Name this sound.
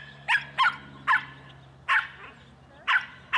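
dog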